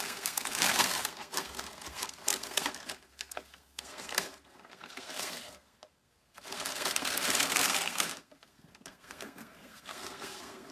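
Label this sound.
tissue paper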